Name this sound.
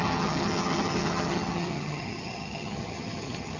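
wheel loader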